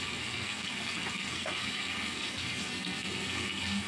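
Ghee sizzling steadily in a pot as tomatoes, green chillies, whole spices and ground masala fry in it, with a couple of light clicks near the middle.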